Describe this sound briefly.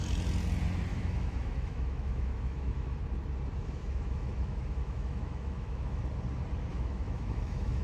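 Steady low rumble of a moving vehicle's engine and tyres on the road, heard from inside the cabin, with surrounding traffic. A few brief higher noises cut across it.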